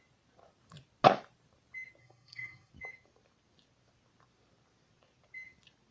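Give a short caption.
Close-up chewing of crispy chicken nuggets.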